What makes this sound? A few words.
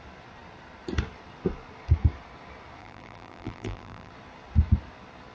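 mouse click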